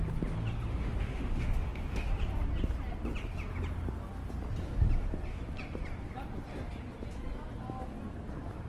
luino, lago maggiore, mercato, markt, italien, marktbetrieb
Luino Varese, Italien